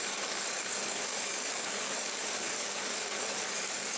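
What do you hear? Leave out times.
CO2-shielded solid-wire MIG welding arc crackling and spattering without a break.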